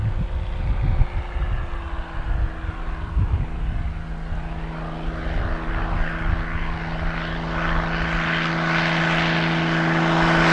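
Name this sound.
airplane engine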